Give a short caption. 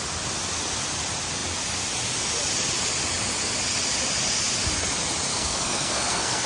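Steady rush of water running over the rocks of a shallow forest stream, an even hiss with no break.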